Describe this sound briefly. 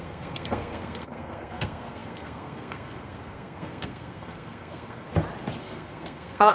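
Raccoons scrabbling and bumping on plastic wheelie-bin lids as they climb over them and squeeze under a raised lid.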